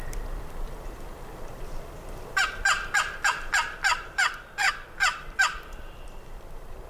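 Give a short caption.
Turkey box call worked in hen yelps.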